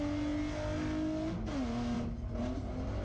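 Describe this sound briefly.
BMW E36 Spec3 race car's inline-six engine under hard throttle, heard from inside the stripped cockpit.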